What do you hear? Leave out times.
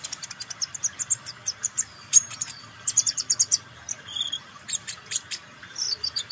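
Van Hasselt's sunbird (kolibri ninja) singing: a fast run of sharp, high-pitched chips and short trills, repeated again and again with brief pauses.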